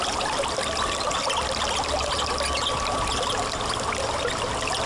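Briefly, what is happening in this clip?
River water flowing and trickling steadily, with a faint steady tone underneath.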